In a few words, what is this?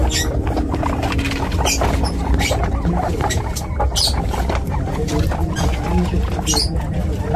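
guinea pig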